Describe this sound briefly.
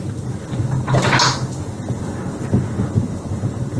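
Thin plastic shopping bag rustling and crinkling as it is handled, in two short bursts.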